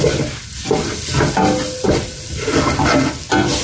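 Wooden spoon stirring and scraping beef, browned onions and pilau masala frying in a stainless steel pot, with a steady sizzle under several sharper scrapes and knocks of the spoon against the pot.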